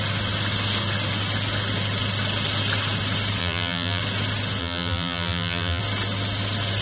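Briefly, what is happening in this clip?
Doosan mini excavator's diesel engine running steadily, driving a hydraulic flail mower head that is cutting through tall reeds.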